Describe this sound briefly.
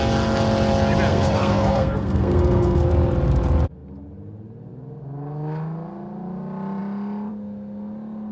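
Nissan VQ37 3.7-litre V6 engines at full throttle in a roll race, revs climbing steadily with a drop in pitch at each upshift.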